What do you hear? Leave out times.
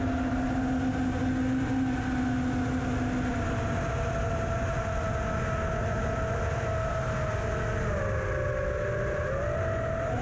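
FPV racing quadcopter's brushless motors and propellers whining in flight, the pitch wandering up and down with the throttle, over wind rush on the onboard camera's microphone.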